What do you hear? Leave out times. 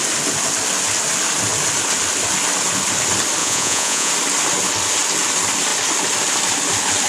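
A waterfall and creek rushing steadily.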